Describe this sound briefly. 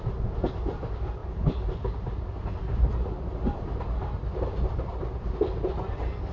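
Passenger train running along the track, heard from inside the carriage.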